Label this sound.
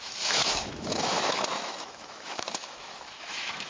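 skis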